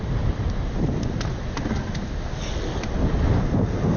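Wind buffeting the microphone over ocean water, with a few sharp clicks about one to two seconds in.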